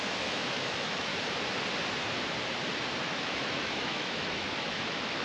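Waterfall plunging into a rock gorge: a loud, steady rush of falling water.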